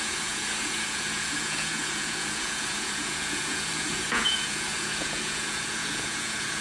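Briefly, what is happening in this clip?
A steady rushing hiss.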